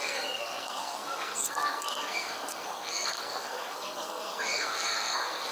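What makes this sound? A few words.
songbird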